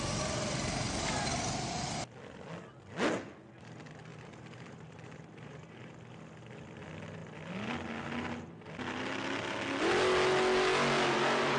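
Go-kart engines: karts running past, then engines idling in the pit lane, one rising in pitch as the kart pulls away and holding a louder, steady note near the end.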